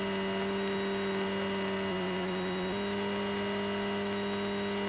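Steady electrical hum in an aircraft radio/intercom audio feed, with a faint whine and a higher hiss that comes and goes about every two seconds.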